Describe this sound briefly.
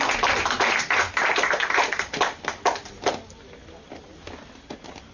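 Audience applause.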